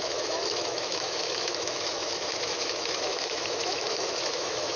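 A motorboat running on open water: a steady wash of engine and water noise, with scattered small sharp ticks.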